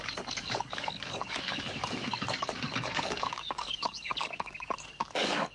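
Horse hooves clip-clopping in a steady walking rhythm, with a high, steady chirping behind them and a short hiss-like burst near the end.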